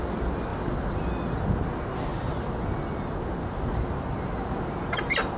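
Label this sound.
background noise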